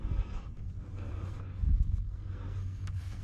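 Handling noise as a foam RC airplane is taken in hand: low rumbling and a few soft knocks, strongest about one and a half seconds in, over a faint steady hum.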